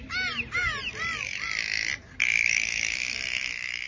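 Bottlenose dolphins calling at the surface: a quick run of short squeaks that rise and fall in pitch, about four a second, for the first second or so. After a brief dip, a steady hiss follows.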